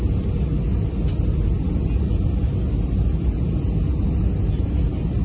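Airliner cabin noise in flight: the aircraft's engines and the rushing air make a loud, steady, deep rumble heard from a window seat.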